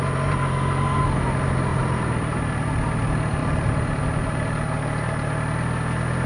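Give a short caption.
Sport streetbike's engine running steadily at low revs as the bike rolls slowly along, with no revving.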